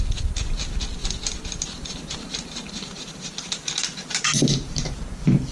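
Gear puller being unscrewed by hand from a bevel gear held in pliers: a fast run of light metallic clicks and scrapes as the threads turn, with a few louder knocks of metal on metal a little after the middle.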